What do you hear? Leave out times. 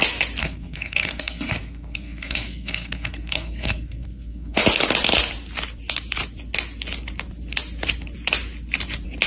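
A dried clay shell crackling as fingers squeeze and crush it: dense, sharp little snaps.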